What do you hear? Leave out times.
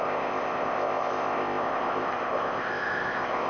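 ScotRail Class 43 HST coaches rolling past, with steady wheel-on-rail noise and wheel squeal.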